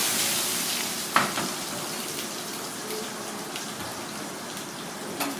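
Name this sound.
frying pan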